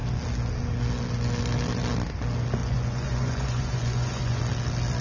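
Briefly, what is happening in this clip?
High-voltage buzz from a microwave-oven transformer driving about 2,200 volts through wet plywood while Lichtenberg burns spread between the clamps, with a high hiss over a steady low hum.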